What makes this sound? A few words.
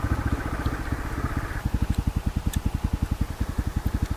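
motorcycle engine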